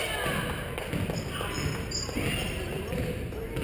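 A basketball being dribbled on a hardwood gym floor during play, several short bounces, with shouting voices echoing in the large gym. The loudest moment is a shout right at the start.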